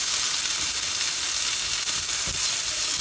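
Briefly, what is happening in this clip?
Breaded chicken breast pieces frying in oil in a nonstick frying pan on medium heat, with a steady sizzle.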